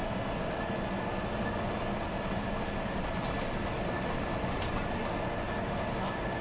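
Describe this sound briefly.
Transbus Trident III double-deck bus under way, recorded near its axle.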